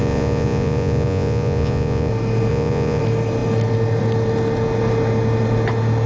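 Jet airliner's engines heard from inside the passenger cabin while the plane rolls along the ground after landing: a steady low drone with a steady whine above it.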